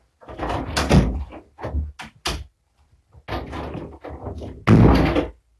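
A run of knocks, thuds and rattles, with the loudest bang about four and a half seconds in.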